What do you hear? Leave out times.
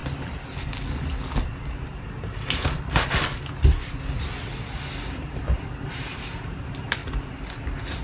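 Hands working at a taped-up corrugated box.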